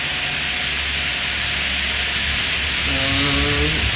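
Steady hiss with a low hum inside a gondola cable car cabin as it gets under way out of the station. A voice sounds briefly near the end.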